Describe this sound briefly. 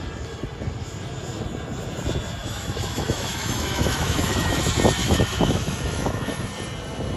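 Kingtech K100TP model turboprop in a JMB Jets Pilatus PC-21 flying past, a turbine whine with propeller noise.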